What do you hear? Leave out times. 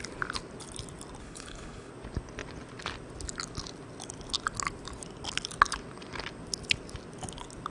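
Close-miked chewing of Malang Cow soft, sticky chewy candy: irregular sticky mouth clicks and smacks, over a steady hiss from a microphone run at full gain.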